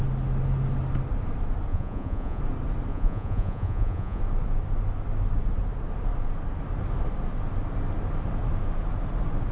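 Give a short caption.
Cabin noise inside a 2021 Cadillac Escalade ESV picking up speed to about 42 mph: steady low road and engine rumble.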